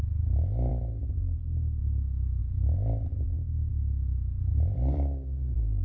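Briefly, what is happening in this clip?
Alfa Romeo 159 1750 TBi's turbocharged four-cylinder engine heard at the tailpipe, through an exhaust with an aftermarket downpipe, the mid silencer removed and a Vibrant resonator fitted. It runs with a steady low drone.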